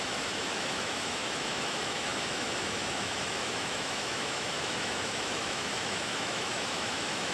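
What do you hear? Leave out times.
Steady rain during a thunderstorm.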